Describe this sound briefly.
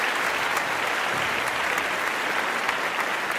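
Applause.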